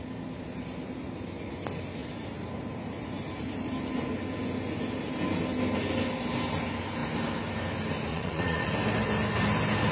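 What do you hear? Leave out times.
Diesel locomotives of a BNSF freight train approaching and passing, their engines running with a steady low hum that grows steadily louder as the train comes near.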